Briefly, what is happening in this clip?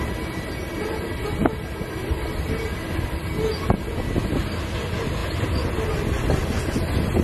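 Loaded freight train of covered hopper cars rolling past: a steady rumble of steel wheels on the rails, with a few sharper clacks. Faint thin squeal tones from the wheels sit over the rumble.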